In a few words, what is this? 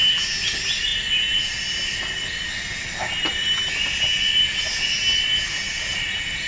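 insects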